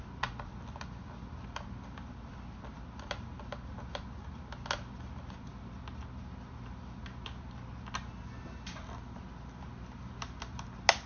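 Scattered small clicks and taps of a screwdriver undoing the screws of a laptop's plastic memory-cover panel, with a few sharper clicks near the end.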